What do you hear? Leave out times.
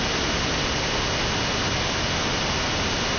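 Pure sine-wave speaker test tone at 9245 Hz: a single high-pitched whistle held perfectly steady, without any change in pitch or loudness.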